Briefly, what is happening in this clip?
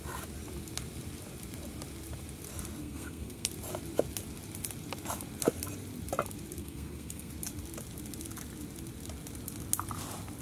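A cleaver cutting bell peppers on a wooden chopping block: scattered crisp cuts and knife taps on the wood.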